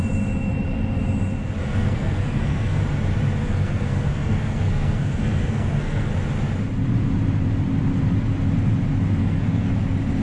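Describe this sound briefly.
John Deere combine running under load while harvesting corn, heard from inside the cab: a steady deep machine drone.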